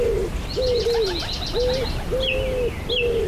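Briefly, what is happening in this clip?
Songbirds singing steadily: quick high chirps and sweeps.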